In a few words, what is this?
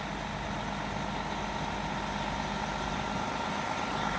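bus engine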